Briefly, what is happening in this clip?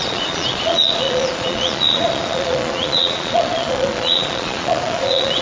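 Birds singing in a forest.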